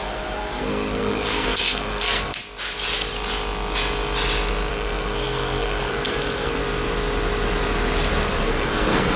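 Homemade model steam engine with a small piston cylinder and flywheel, running with a steady mechanical hum over a low rumble. A few clicks come near the start, the sharpest about two seconds in.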